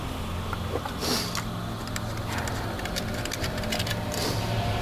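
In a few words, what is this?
soundtrack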